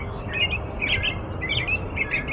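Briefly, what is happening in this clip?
Veery (sabiá-norte-americano, a North American thrush) singing: a quick, continuous run of short chirping notes, over a steady low rumble.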